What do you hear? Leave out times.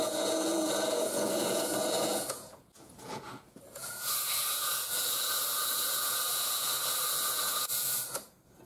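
Small wood lathe spinning a hard-maple blank while a hand-held turning tool cuts it round, the tool biting into the spinning wood with dense scraping and knocking.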